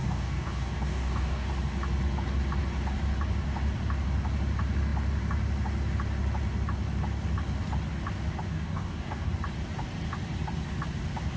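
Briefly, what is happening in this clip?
A vehicle driving slowly over a muddy dirt track, a steady low engine and tyre rumble.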